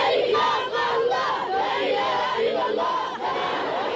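A large crowd of mourners shouting and calling out together, many voices overlapping, loudest in the first second or so.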